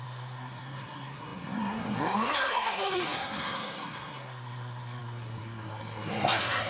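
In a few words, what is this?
blow-off valve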